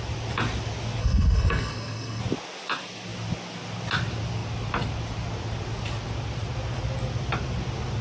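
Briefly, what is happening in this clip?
Kitchen knife chopping garlic cloves on a wooden cutting board.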